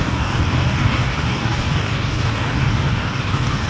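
Go-kart engine idling steadily in the pit lane, a low, even hum.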